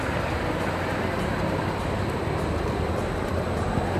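Steady rush of a shallow river flowing over rocks.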